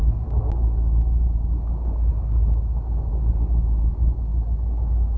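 Fishing boat underway at trolling speed: a steady low rumble of the motor mixed with wind buffeting the microphone, and water washing past the hull.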